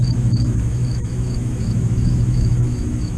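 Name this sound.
cricket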